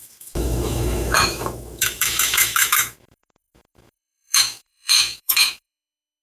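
Light clinks of a kitchen utensil against a glass mixing bowl: a single clink, a quick run of about six taps, then three more spaced taps.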